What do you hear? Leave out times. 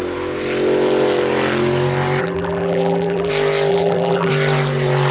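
Sprint boat's jet-boat racing engine running hard at high revs, its pitch dipping briefly and climbing again several times.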